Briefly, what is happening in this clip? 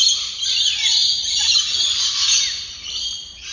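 A flock of rainbow lorikeets calling, with many shrill, high-pitched squawks and chatter overlapping without pause.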